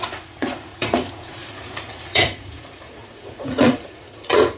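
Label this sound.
spoon in pot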